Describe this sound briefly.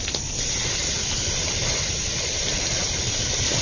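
Aerosol wound spray hissing steadily as it is sprayed onto an elephant's wound, laying a blue antiseptic coat on the hide.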